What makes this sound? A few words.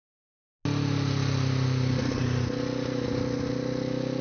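motorcycle engine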